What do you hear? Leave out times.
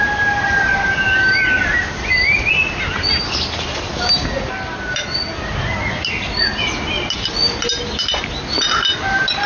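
Garden birds singing, with whistled and chirping calls throughout. A metal spoon clinks and scrapes against glass bowls.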